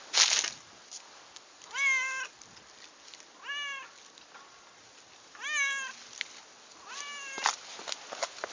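Stray cat meowing four times, each meow about half a second long and a couple of seconds apart. A brief loud noise comes about half a second in, and footsteps tap on the concrete steps between the meows.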